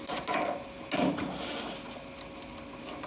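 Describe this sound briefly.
Metal lathe spindle running with a steady multi-tone whine from its variable-frequency-driven motor and gearing.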